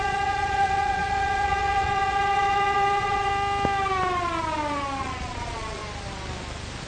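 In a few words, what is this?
siren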